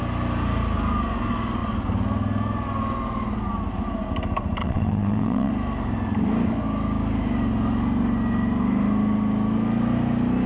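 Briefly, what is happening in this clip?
CFMOTO CForce 800 ATV's V-twin engine running as it is ridden, the revs rising and falling with the throttle.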